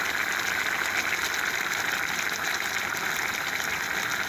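Rice cooking in tomato broth at a rolling boil in a pot on a gas stove: a steady bubbling with small crackling pops.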